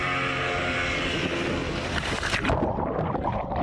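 Motorboat engine running at speed while towing an inflatable banana ride, a steady drone with wind and rushing water. About two and a half seconds in, the sound suddenly turns muffled and churning as it is heard from inside the foaming water.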